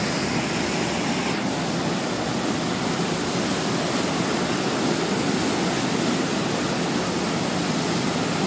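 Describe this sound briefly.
Churning wake water rushing and foaming behind a boat running at speed: a loud, steady rush.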